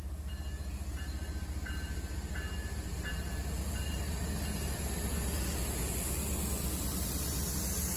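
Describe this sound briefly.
CSX diesel freight locomotives passing close by, their engines running with a deep steady rumble.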